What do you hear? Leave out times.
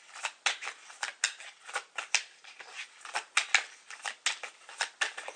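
Tarot deck being hand-shuffled.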